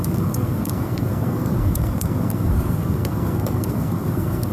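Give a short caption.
Steady low background rumble with scattered faint clicks of a stylus tapping on a pen tablet while handwriting.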